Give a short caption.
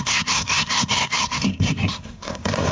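Worn 80-grit sandpaper rubbed by hand inside the bore of a Jonsered 625 chainsaw cylinder, in quick scratchy back-and-forth strokes that come in three spells with short pauses between. It is scouring aluminum transfer off the cylinder wall.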